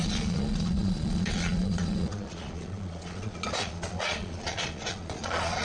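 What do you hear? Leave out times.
A spoon stirring thick crab masala in a cooking pot.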